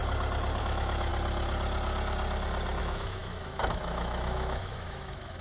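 New Holland loader tractor's diesel engine idling steadily, with a single sharp clunk about three and a half seconds in, then the engine sound runs down and fades near the end.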